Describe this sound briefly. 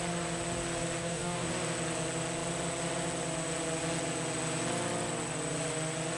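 DJI Phantom FC40 quadcopter's four electric motors and propellers buzzing, heard from the drone itself.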